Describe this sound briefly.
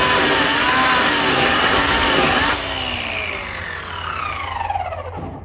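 Oregon CS1400 15-amp corded electric chainsaw cutting into a log, its motor pitch wavering under the load.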